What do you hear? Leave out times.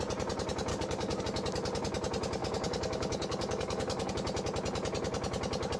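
Small riverboat's inboard engine running steadily under way, with a rapid, even pulse and a steady hum.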